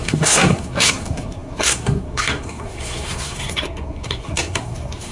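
Scattered light clicks and scrapes of a socket wrench and extension on the automatic gearbox's sump-pan bolts, mostly in the first half.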